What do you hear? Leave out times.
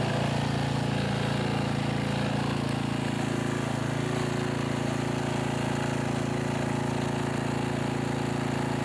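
Small portable generator's engine running steadily at constant speed, powering leads clipped into the soil.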